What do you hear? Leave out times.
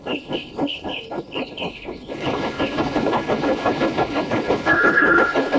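Thomas the Tank Engine's steam chuffing in a steady, even rhythm.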